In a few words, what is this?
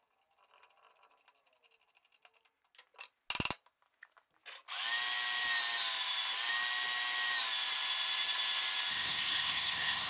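band saw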